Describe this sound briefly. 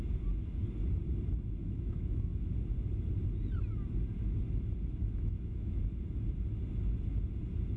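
Steady cabin noise inside a Boeing 737-800 in flight: a loud, even rumble of its CFM56 jet engines and the airflow past the fuselage, heard from a window seat over the wing.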